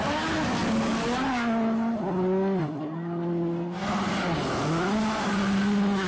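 Rally car engines at high revs on gravel stages: the engine note climbs and drops through gear changes, with sharp dips about two and a half seconds in and again about four and a half seconds in, over a hiss of tyres and flung gravel.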